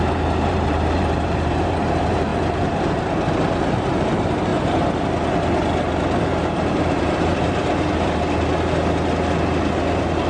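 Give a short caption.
Truck-mounted rice mill running steadily while milling rice: an unbroken loud machine drone with a strong low hum.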